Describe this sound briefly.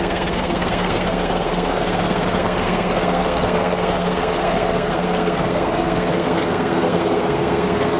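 Sikorsky UH-60 Black Hawk helicopters running, a steady whine from the twin turboshaft engines over the fast chop of the rotor blades.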